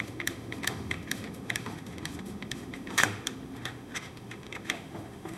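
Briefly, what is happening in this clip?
Light, irregular metallic clicks and ticks of a 2.5 mm Allen wrench turning and re-seating in a small screw on a 3D printer's LCD unit mount.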